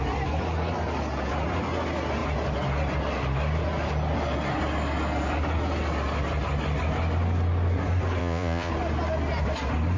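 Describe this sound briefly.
Old off-road cargo truck's engine running loud and steady as the truck works through deep mud and drives into a river.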